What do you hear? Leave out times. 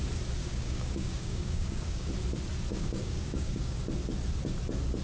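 Marker writing on a whiteboard: a string of short, irregular taps as the strokes are made, over a steady low room hum.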